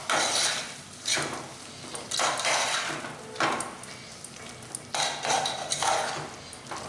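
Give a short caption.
Steel spoon stirring and scraping a thick tomato-and-spice-powder masala around a metal pot, in repeated short scraping strokes with brief pauses.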